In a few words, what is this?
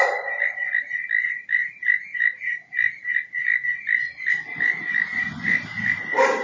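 chirping animal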